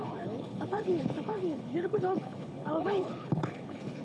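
Footballers' voices calling out across the pitch, picked up by the field microphone, with one sharp thump about three and a half seconds in.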